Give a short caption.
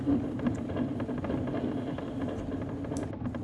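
Mobility scooter moving along a paved path: a steady low hum with light clicks from the ride.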